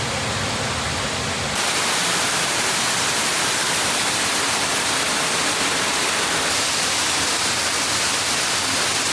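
A steady rushing noise with no distinct events. It steps louder and brighter about one and a half seconds in.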